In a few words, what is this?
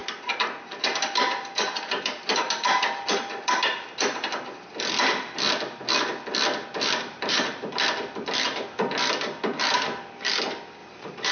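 ratchet wrench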